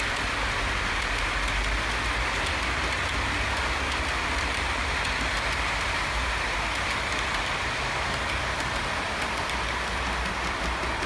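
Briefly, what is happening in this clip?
OO gauge model train running along the layout track: a steady low rumble with light, irregular clicking from the wheels on the rails.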